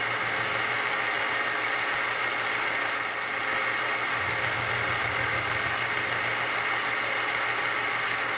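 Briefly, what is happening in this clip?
Milling machine cutting steel with a 3/8-inch carbide end mill, a steady mechanical whine of the spindle and the cut, as it mills the triangular teeth of a woodworking float one pass at a time.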